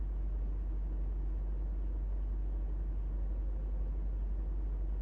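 Semi truck's diesel engine idling: a steady low rumble heard from inside the cab.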